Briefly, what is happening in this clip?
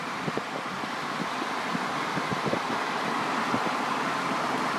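Steady road and wind noise of cars travelling side by side at highway speed, tyres humming on the road surface, with no distinct engine note standing out.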